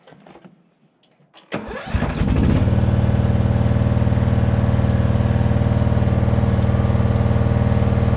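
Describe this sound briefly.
A few faint knocks.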